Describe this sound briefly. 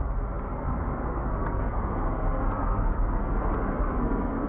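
Suburban street traffic.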